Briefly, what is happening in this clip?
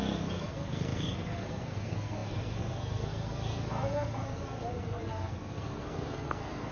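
Street traffic: engines of auto-rickshaws, scooters and cars running close by.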